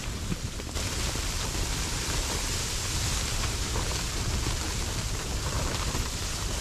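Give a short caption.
Strong snowstorm wind blowing against a tent: a steady rushing with a low rumble and irregular fabric flapping and ticking.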